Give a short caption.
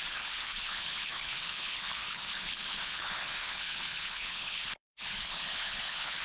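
Whole fish sizzling in hot oil in a frying pan.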